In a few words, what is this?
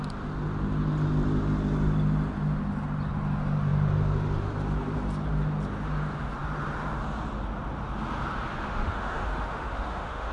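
traffic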